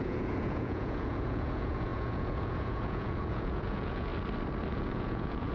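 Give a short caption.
Racing kart engine running at race pace, its pitch slowly rising along the straights and falling back into the corners, under heavy wind rush on a helmet-mounted camera.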